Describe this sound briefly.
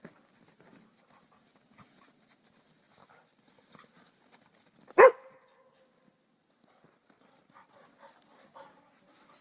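Two dogs, a Norwegian Elkhound and another dog, play-fighting: faint scuffling sounds throughout.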